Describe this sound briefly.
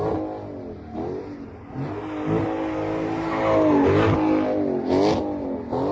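Dodge Charger doing donuts in its own tire smoke.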